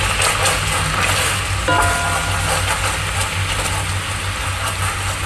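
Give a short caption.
Ground spice paste frying in a pot, with a steady sizzle as it is stirred. A wooden spatula knocks lightly against the pot now and then.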